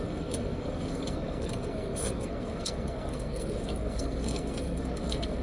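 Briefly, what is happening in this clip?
Close-up chewing and biting on chicken wings, with scattered small mouth clicks, over a steady low rumble from the car.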